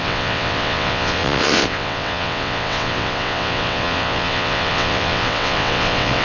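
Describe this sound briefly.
John Deere tractor's diesel engine idling steadily.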